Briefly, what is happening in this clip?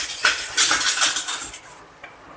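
Plastic seasoning sachet crinkling as it is handled, in several short scratchy bursts.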